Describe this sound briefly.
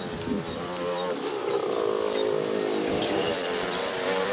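A small engine running, its pitch rising and falling as the speed changes.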